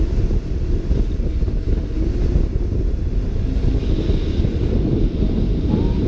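Wind blowing over an action camera's microphone during a paraglider flight, heard as a steady, deep rumble.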